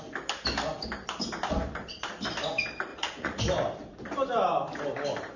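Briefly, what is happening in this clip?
Table tennis multiball drill: a rapid, continuous run of ball clicks off the paddles and the table as balls are fed one after another and driven back with forehand drives.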